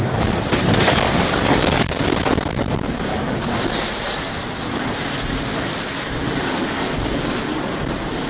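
Strong wind and sea heard from a ship's bridge: a loud, steady rush, with wind buffeting the microphone. A few sharp knocks come between about a half and two and a half seconds in.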